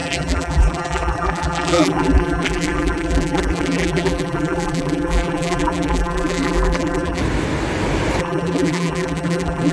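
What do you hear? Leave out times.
Steady outdoor background rumble, like distant traffic or wind on the microphone.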